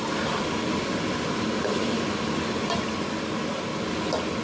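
Thick chili sambal simmering in a metal wok over a steady rushing hiss, with three sharp pops about two, three and four seconds in as the thick paste spatters.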